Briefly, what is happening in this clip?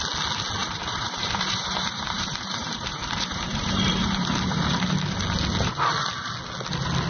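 Masala-coated whole fish sizzling in oil on a hot iron tawa, with fine crackles throughout.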